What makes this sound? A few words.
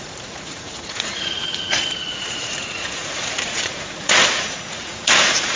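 wood chopping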